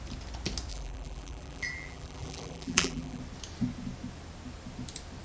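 Typing on a computer keyboard: irregular keystrokes and clicks, one sharper click about two and a half seconds in, over a steady low hum.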